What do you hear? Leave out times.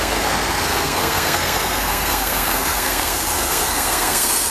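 Electric freight train passing close by on the curve.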